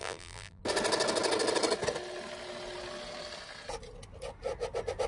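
Power tools cutting and drilling: a short run of a cordless drill/driver near the start, then a corded jigsaw cutting through a plywood panel with a fast, rhythmic chatter.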